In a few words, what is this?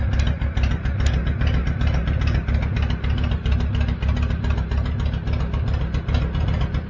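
motorcycle engine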